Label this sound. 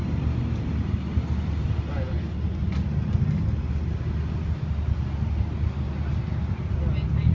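rumble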